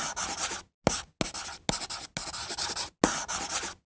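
Chalk writing on a chalkboard: six quick scratchy strokes, each starting with a sharp tap of the chalk, with short gaps between them.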